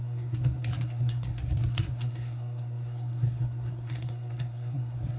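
Typing on a computer keyboard: irregular, quick key clicks, over a steady low hum.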